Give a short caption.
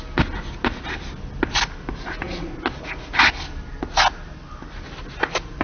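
Chalk writing on a chalkboard: faint, irregular taps of the chalk tip and short scratchy strokes as words are written.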